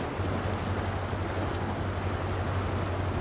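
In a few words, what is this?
river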